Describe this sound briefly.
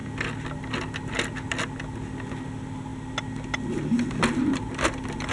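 Small plastic clicks and rattles as a toy articulated bus is moved by hand along a toy road, over a steady low hum.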